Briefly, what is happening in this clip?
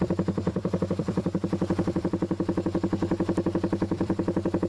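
Motorcycle engine running through an open HiSpeed Emblem V2 aftermarket exhaust, idling steadily with an even pulse.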